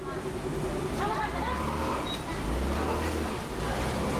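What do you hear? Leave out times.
Steady rush of the swollen, flooding river, with people's voices talking over it.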